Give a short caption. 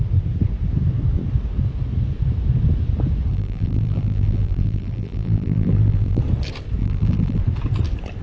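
Wind buffeting the microphone in a low, gusting rumble.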